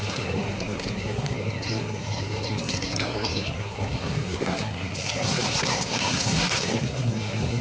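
Water lapping and trickling against shoreline rocks over a steady low rumble, with scattered small splashy ticks that are busiest a little past the middle.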